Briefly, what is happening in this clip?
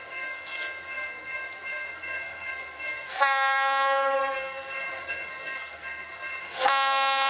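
Leslie RS-3L horn on an EMD SD40-2 locomotive, fouled, sounded in several long blasts, the last two the loudest with a short break between them.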